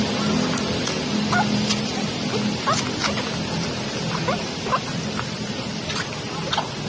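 Newborn puppies squeaking in short, high, often falling cries as they nurse, with small sharp suckling clicks among them. A low steady hum fades out about three seconds in.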